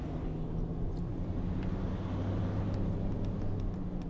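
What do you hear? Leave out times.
Pickup truck driving with an empty dumpster trailer in tow.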